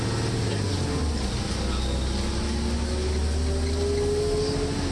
Sound effects > Vehicles
2005 New Flyer D40LF Transit Bus #2 (MiWay 0558)
I recorded the engine and transmission sounds when riding the Mississauga Transit/MiWay buses. This is a recording of a 2005 New Flyer D40LF transit bus, equipped with a Cummins ISL I6 diesel engine and Voith D864.3E 4-speed automatic transmission. This bus was retired from service in 2023.
2005, bus, cummins, d40, d40lf, d40lfr, driving, engine, flyer, isl, mississauga, miway, new, public, ride, transit, transmission, transportation, truck, voith